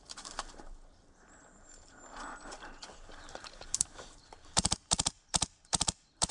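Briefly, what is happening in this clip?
Footsteps crunching through dry leaves and twigs.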